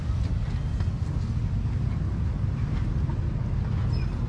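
Steady low rumble of street traffic and engines, with faint light clatter above it.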